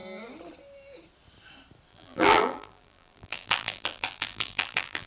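A dog whines and groans with a wavering pitch for about a second, then gives one loud bark, demanding to be scratched. After that comes a quick, even run of short rasping strokes, about five a second.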